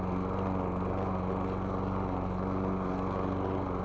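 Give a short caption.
Gas walk-behind rotary lawn mower with a rear grass bag, its small engine running steadily while mowing a leaf-covered lawn.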